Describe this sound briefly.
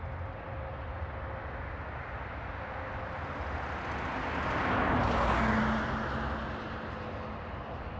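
A car passing on the road.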